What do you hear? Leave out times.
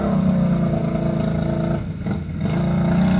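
ATV engines running and revving hard as the quads wade through deep mud water.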